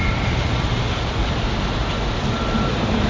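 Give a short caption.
A 50-ft aluminium fireboat's engines running under way, a steady low rumble mixed with rushing water from its wake.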